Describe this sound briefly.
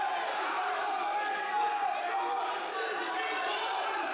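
Kickboxing crowd shouting and calling out continuously, many voices overlapping, with a few sharp knocks among them.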